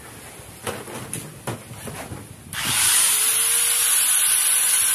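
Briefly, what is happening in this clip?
Light knocks and handling clatter.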